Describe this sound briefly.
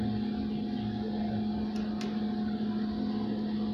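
A steady low electrical hum.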